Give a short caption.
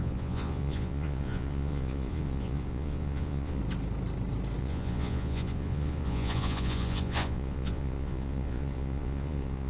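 Steady low hum of the car's idling engine, heard from inside the cabin.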